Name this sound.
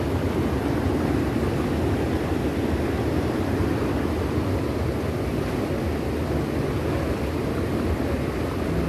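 weir water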